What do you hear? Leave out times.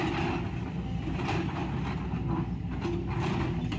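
JCB tracked excavator's diesel engine running steadily under hydraulic load while the bucket digs into a rocky bank, with scattered clanks and scrapes of the bucket and stones.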